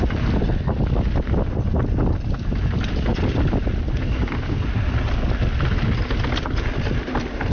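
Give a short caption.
Mountain bike riding down a dirt trail: tyres rolling over ground and rocks with many small knocks and clicks from the bike, and wind buffeting the GoPro's microphone.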